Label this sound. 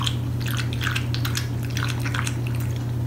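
dog drinking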